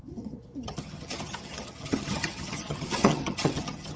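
Domestic pigeons cooing, with a run of sharp rustles and clicks starting about a second in, the loudest a little past three seconds.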